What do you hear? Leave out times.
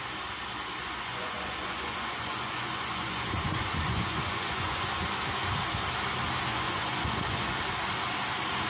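Mabuhay Star electric kettle heating water toward the boil.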